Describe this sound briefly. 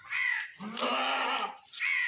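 Goat bleating.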